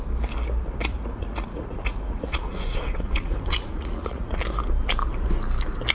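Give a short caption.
Close-miked eating: a person biting and chewing braised food, with many sharp, irregular wet clicks and smacks of the mouth.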